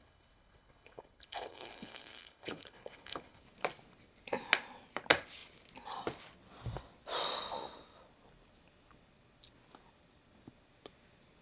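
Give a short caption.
Plastic water bottle crackling and crinkling in the hand as a person drinks from it, with many sharp clicks and sips.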